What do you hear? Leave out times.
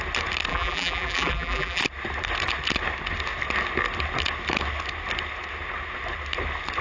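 Water rushing and splashing around a one-person outrigger canoe's hull as it is paddled through choppy waves, with repeated sharp splashes from paddle strokes and spray over a steady low rumble.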